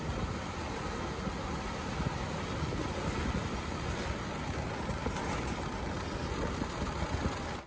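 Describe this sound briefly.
Road traffic with heavy trucks' diesel engines running and passing in a steady rumble.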